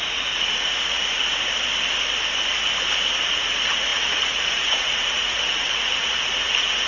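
Stream water running steadily over shallows, with a few brief, faint splashes from a hooked brown trout thrashing at the surface.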